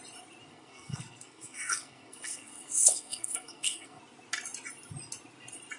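Plastic toy excavator bucket scraping and scooping dry sand, faint and irregular: a string of short scrapes and rustles with small plastic clicks.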